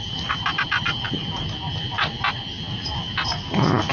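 Frogs in a rice field giving short croaks, a quick cluster of them about half a second to a second in and a few single ones later, over a steady high-pitched drone of night insects.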